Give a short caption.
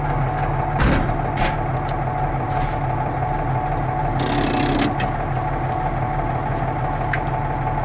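Fire engine's engine idling with a steady hum, heard from inside the cab.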